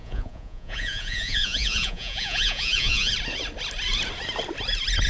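Spinning reel being cranked quickly, its gears giving a continuous whirr whose pitch wavers with the cranking, as a small bass is reeled in.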